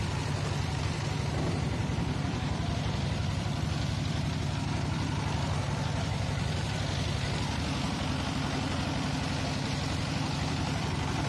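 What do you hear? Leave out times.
Single-cylinder stationary diesel engine running steadily at constant speed, belt-driving a rice threshing machine while rice stalks are fed in. A loud, even mechanical drone with a fast regular beat underneath.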